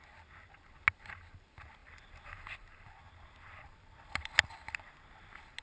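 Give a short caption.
Skis swishing through deep powder snow in uneven surges as the skier turns, with a few sharp knocks.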